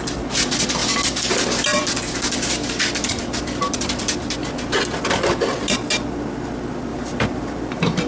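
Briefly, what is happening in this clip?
Hard-boiled eggs being lifted out of a stainless-steel Instant Pot inner pot and set into a glass bowl of ice water: a series of light clinks and knocks of eggs and ice against metal and glass.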